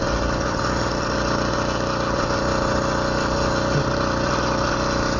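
Gas-powered bicycle's small kit engine running steadily at a constant pitch, driving the bike along with no pedalling.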